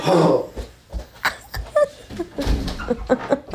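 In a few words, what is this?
voice and knocks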